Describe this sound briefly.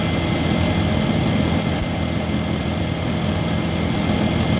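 Hoover WindTunnel V2 (U8121-900) upright vacuum cleaner running steadily at full suction, its nozzle drawing air through a test box.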